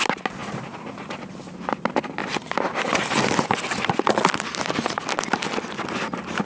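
Handling noise of a phone being moved and gripped: a dense run of irregular clicks and crackles, busiest in the middle.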